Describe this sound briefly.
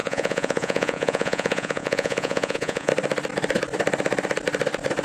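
Hand chisel cutting grooves into a wooden panel: a fast run of crisp clicks and scraping cuts. There are a few louder, hissier stretches.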